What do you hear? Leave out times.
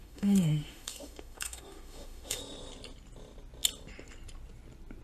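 A person chewing a mouthful of smothered cabbage and rice with chewy pieces of skin, wet mouth clicks throughout.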